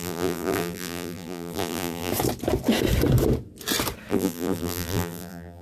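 Packaging crinkling and rustling as it is handled and pulled open, in irregular spells of rustling and small clicks that are busiest and loudest around two to three seconds in and die away about a second before the end.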